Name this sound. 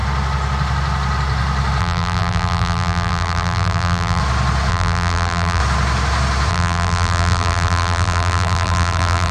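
tractor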